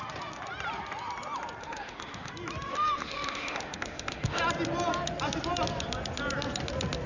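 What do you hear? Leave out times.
Wheelchair basketball play on a hardwood gym floor: sports wheelchair tires squeaking, a basketball bouncing and scattered voices calling out.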